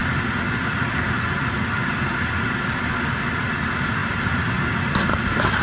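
Rheem rooftop gas heating unit running steadily with its burner lit: a steady rumble and hiss, with wind buffeting the microphone.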